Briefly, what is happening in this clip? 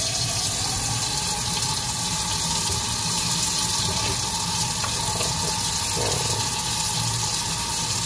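Kitchen faucet running steadily into the sink while the water is adjusted down from too hot.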